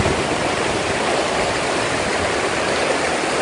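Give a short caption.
Mountain stream swollen by days of heavy rain, rushing steadily over rocks in small waterfalls. The water is loud.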